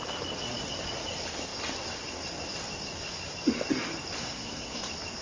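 Rainforest insect chorus: two steady high-pitched insect calls, one of them pulsing rapidly, with a couple of soft footfalls of hikers on the dirt trail about three and a half seconds in.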